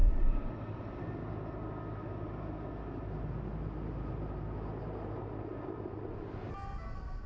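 Firefighting helicopter flying over, heard as a steady, even engine and rotor drone. Near the end the sound changes abruptly to a mix of steady whining tones.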